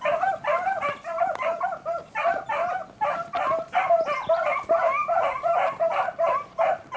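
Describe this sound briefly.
A pack of beagles in full cry on a rabbit's trail.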